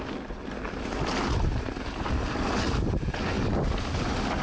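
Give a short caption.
Wind rushing over a bike-mounted camera's microphone while riding a mountain bike down a trail, with low rumble and frequent knocks from the tyres and bike over rough ground.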